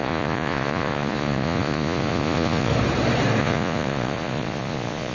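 Road traffic noise: a motor vehicle's low hum rising to a peak about three seconds in, then easing off.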